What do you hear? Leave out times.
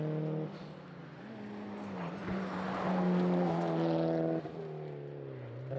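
Subaru WRX STI rally car's turbocharged flat-four engine driven hard, its pitch climbing under acceleration and dropping sharply at each gearchange, over several passes of the car. Loudest where the car goes by close.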